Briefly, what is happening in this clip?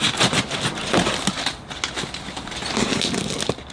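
Packing tape being picked at and torn on a heavily taped cardboard box, with scattered rustles and taps of cardboard and paper.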